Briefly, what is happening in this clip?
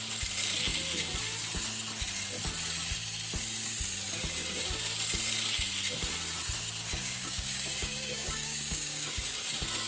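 Wind-up spring motor and plastic gears of a capsule Plarail E4 Series MAX toy shinkansen whirring steadily as the three-car train runs around a plastic oval track.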